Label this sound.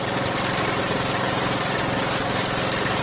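welder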